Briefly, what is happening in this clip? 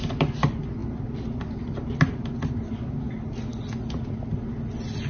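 Scattered sharp clicks and taps of fingernails on the air fryer's plastic housing while picking at a blue protective tape tab, over a steady low hum.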